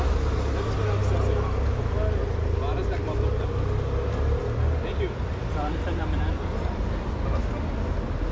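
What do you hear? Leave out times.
City street ambience: voices of passers-by talking over a steady low rumble of road traffic.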